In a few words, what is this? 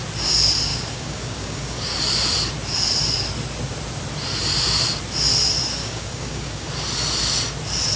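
breathing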